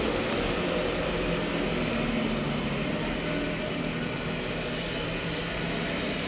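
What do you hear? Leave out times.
Steady background hiss with a faint low hum, like room or microphone noise; no distinct events.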